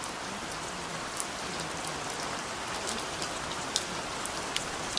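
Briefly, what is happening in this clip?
Steady rain falling, an even hiss scattered with sharp ticks of single drops.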